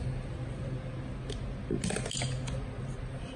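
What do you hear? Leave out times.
Hasselblad XPAN II's built-in motor whirring steadily as it rewinds the film into the cassette.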